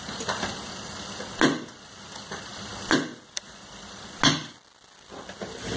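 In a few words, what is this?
electrical arc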